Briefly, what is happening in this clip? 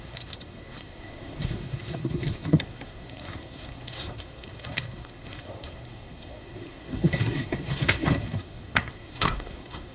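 Julienned raw radish sticks being dropped and arranged by hand in a rice cooker's inner pot: quiet, scattered clicks, taps and rustles, in a few clusters.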